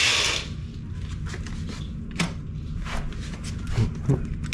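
A short rush of noise, then scattered light clicks and knocks: close handling noises in a small room.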